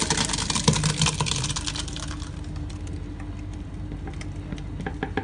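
Ground red pepper pulp sliding out of a plastic bowl into a stainless steel pot: a dense crackling slither of many small clicks for about two and a half seconds, then fading, with a few light clicks near the end.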